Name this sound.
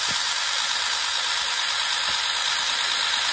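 model locomotive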